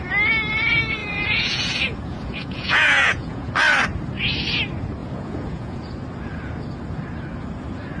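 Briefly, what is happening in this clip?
Hooded crow cawing harshly.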